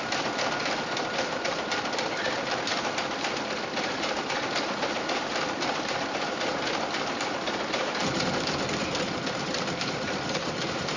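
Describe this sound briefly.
Old wool-processing machines in a cloth mill running: a dense, rapid mechanical clatter over a steady hum.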